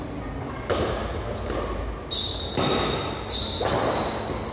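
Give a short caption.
Badminton doubles rally.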